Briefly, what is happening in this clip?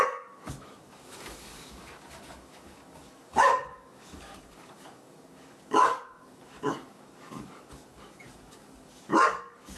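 Boxer dog barking in short single barks, some in quick pairs.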